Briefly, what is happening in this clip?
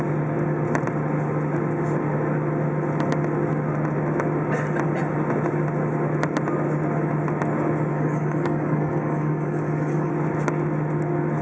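Steady cabin noise of an Airbus A319 taxiing with its jet engines at idle. A strong low hum sits under a rushing noise, with a few fainter steady tones above it.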